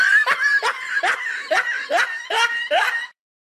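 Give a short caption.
An elderly man laughing hard.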